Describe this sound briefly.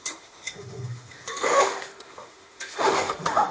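Flat metal spatula stirring chicken pieces and tomato in a metal pot, scraping and clattering against the sides in irregular strokes, over a faint steady sizzle of frying.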